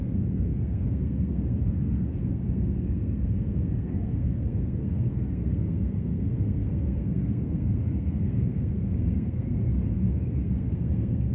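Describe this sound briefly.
Cabin noise of an Airbus A350-1000 on its takeoff roll, heard from an economy seat: the Rolls-Royce Trent XWB engines at takeoff thrust make a steady deep rumble.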